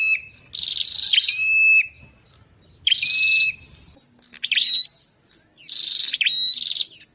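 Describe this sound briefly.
Ashy tailorbird (Orthotomus ruficeps) singing.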